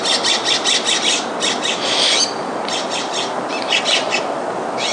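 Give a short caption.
American robin calling.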